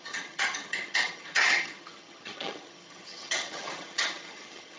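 Hard plastic toy parts clicking and snapping as drill and turret pieces are fitted onto a DX Tyramigo robot toy's head by hand: an irregular string of sharp clicks, the loudest about one and a half seconds in.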